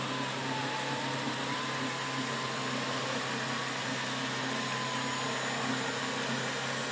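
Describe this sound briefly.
Off-road 4x4's engine running steadily while it is winched through deep mud, with a whirring winch motor.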